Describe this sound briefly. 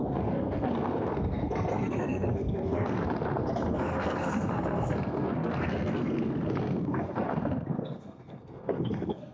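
Tesmec TRS1675 trencher cutting through rock, its digging chain grinding in a loud, dense noise over the diesel engine working under load.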